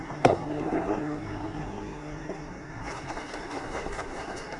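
Nespresso-type capsule coffee machine humming steadily as it brews a lungo into a cup of ice. There is a sharp knock about half a second in, and a fine crackling from about three seconds in.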